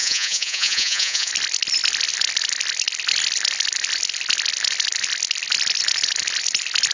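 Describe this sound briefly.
Dense, steady crackling noise made of rapid clicks, mostly high-pitched, from sped-up, heavily distorted meme audio.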